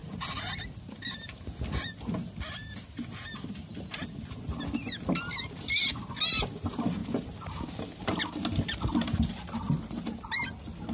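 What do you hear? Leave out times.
Rats squealing and scuffling in a cage as a group of white rats attacks a black rat, with scrabbling claws and ticks throughout.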